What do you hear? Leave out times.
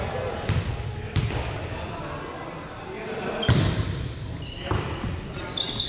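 Volleyball players' voices and calls echoing in a large gymnasium, with repeated sharp thuds of the ball being hit and bouncing on the hardwood floor.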